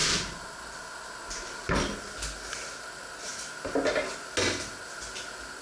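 Kitchen cupboard doors and drawers opening and shutting: four sharp knocks, the loudest about one and a half seconds in, with a few lighter clatters just before the last one.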